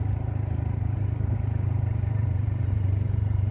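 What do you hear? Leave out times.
A vehicle's engine droning steadily as it drives.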